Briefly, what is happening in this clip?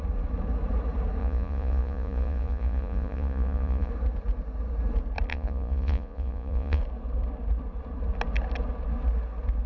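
Wind rumbling on the microphone of a camera mounted on a racing bicycle moving at speed, a loud steady low buffeting over an even rush of road noise. A few sharp clicks come through scattered across it.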